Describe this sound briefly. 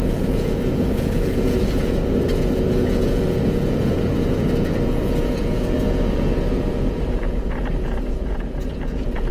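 John Deere 50D mini excavator's diesel engine running steadily under load while its boom-mounted hydraulic brushcutter head works, with a steady whine over the engine.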